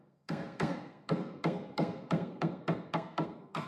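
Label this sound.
hammer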